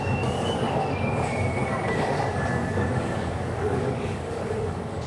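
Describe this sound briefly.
JR Chuo Line E233-series electric train rolling round a sharp curve: a steady rumble of wheels on rail.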